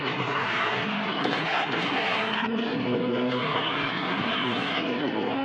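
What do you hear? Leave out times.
Car engine revving hard at speed.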